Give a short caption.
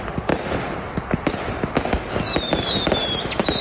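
Fireworks display: a rapid, irregular run of sharp bangs with crackling between them.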